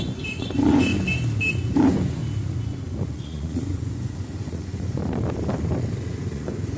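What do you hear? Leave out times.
Motorcycle engines running in a moving convoy, with many short horn toots repeated in quick succession through the first two-thirds.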